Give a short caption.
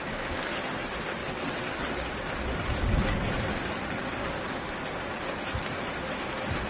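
Heavy rain pouring down in a steady, dense hiss.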